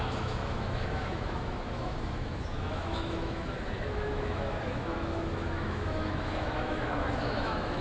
Walking in the station hall
Sony PCM D50+ Soundman OKM II
Banqiao District, New Taipei City, Taiwan, June 2012